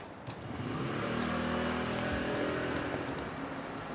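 A motor vehicle's engine driving past. It swells about a second in and eases off slightly near the end.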